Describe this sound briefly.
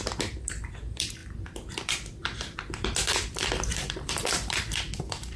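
Foil-lined plastic snack-bar wrapper crinkling as it is peeled open by hand, in irregular crackles.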